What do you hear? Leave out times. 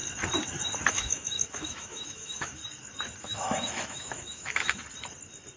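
Crickets chirring steadily in a high, finely pulsing trill, with scattered soft scuffs and clicks of footsteps in sandals on dirt.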